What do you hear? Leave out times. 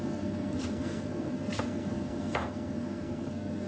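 Kitchen cleaver chopping shallot on a wooden cutting board.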